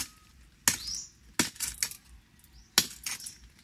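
Hard oyster shells clinking and knocking together: about four sharp, separate clinks at uneven intervals, with fainter ticks between them.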